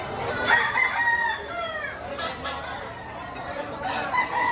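A rooster crowing about half a second in, with a second crow near the end.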